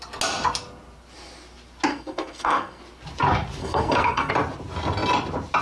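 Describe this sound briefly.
Hand tools working a flat steel bar clamped in a vise.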